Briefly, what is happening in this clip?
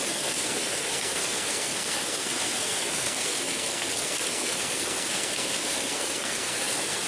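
Several waterfall streams pouring down a cliff into a pool, a steady, even rush of falling and splashing water.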